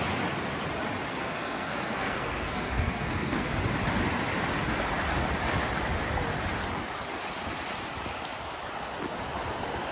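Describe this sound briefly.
Sea waves washing against shoreline rocks, a steady rush that swells and eases.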